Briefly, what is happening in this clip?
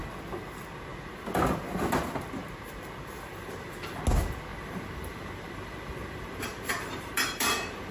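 Kitchen clatter while cooking: about eight separate knocks and bangs of cupboard doors and utensils being handled.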